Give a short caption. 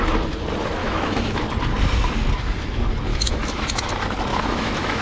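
Wind rushing over the microphone of a moving mountain bike, with a steady low rumble and the tyres rolling on gravel.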